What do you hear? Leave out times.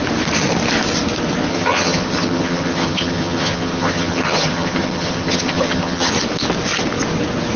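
Young puppies nursing: faint sucking and smacking clicks, with a few brief high squeaks.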